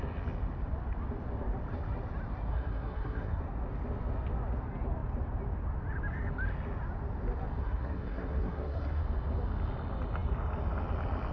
Berlin Tempelhof West - city hum south east
microfones turned 180°, more direct noise from the autobahn, also pedestrians, bikes, kites etc.